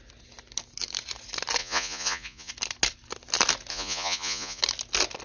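Foil wrapper of a Panini Illusions basketball card pack crinkling and tearing as it is ripped open by hand, a dense run of crackles starting about a second in.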